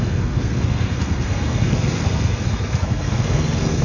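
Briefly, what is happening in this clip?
Busy street traffic noise, a steady low rumble of motorbike and vehicle engines.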